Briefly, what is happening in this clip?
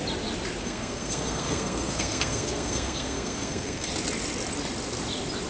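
Open-air ambience of a pedestrian city square: a steady low murmur of distant voices and city background.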